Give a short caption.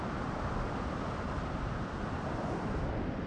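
Ocean surf washing onto a sand beach, heard as a steady rush under heavy wind buffeting on the microphone.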